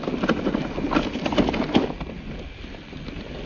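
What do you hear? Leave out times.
Mountain bike being ridden: an even rumble of tyres on the track with wind on the microphone and scattered small knocks.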